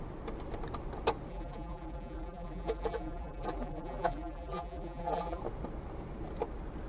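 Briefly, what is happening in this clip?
Stiff galvanized wire mesh being pressed and bent into shape by hand: irregular metallic crinkling, clicks and taps, with a few sharper clicks scattered through, over a steady low hum.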